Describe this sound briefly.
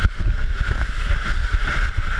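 Water rushing and sloshing around a rider sliding down an enclosed water-slide tube, heard close up.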